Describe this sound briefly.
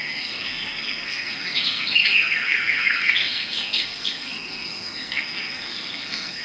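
Many birds chirping and calling in overlapping bouts over a steady, high-pitched insect drone: a forest-style dawn chorus ambience.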